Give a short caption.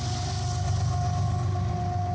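Diesel locomotive pushing at the rear of a loaded coal train, running past close by. Its engine gives a heavy low rumble under a steady high tone.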